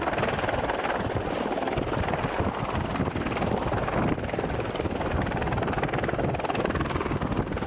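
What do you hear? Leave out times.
Helicopter in flight: steady rotor and turbine noise with a fast blade chop.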